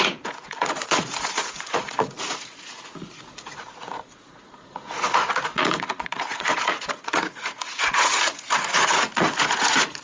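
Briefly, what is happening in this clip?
Plastic wrapping and foil trading-card packs crinkling and being torn open by hand, in three long stretches of rustling with short pauses between.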